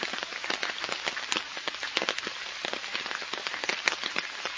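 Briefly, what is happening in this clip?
Steady rain falling on wet pavement and pond water, a continuous hiss dotted with many sharp ticks of single drops.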